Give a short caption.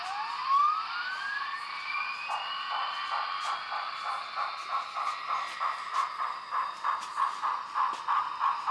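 Model steam locomotive's sound system running: a rising whistle-like tone early on.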